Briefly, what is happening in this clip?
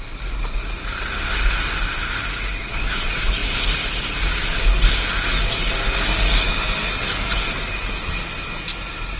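Honda XR250 Tornado single-cylinder four-stroke dirt bike running along a rough gravel track, its engine note swelling and easing, with wind buffeting the microphone.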